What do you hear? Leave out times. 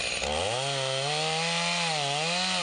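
Two-stroke chainsaw idling.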